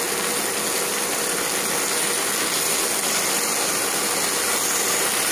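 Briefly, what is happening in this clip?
Marinated chicken breast pieces sizzling steadily as they shallow-fry in a little fat in a non-stick pan.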